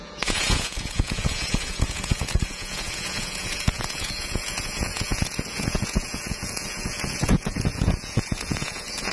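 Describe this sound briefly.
Electric arc welding on thin steel square tubing.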